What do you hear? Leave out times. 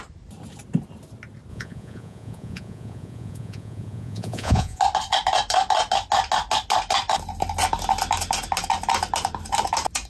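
A plastic stirring stick tapping and scraping around the inside of a plastic measuring beaker while mixing acrylic paint.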